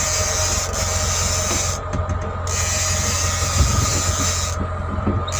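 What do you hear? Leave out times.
A steady low hum of the fishing boat's machinery.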